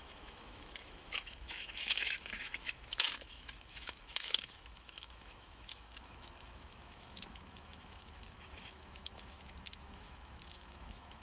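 A small twig fire catching: dry kindling handled and fed onto burning tinder, with a cluster of sharp crackles and snaps between about one and a half and four and a half seconds in, then only sparse faint crackling.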